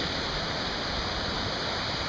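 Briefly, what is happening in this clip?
Rainwater runoff running in a shallow stream down a footpath and over puddles, a steady rushing of water with no let-up.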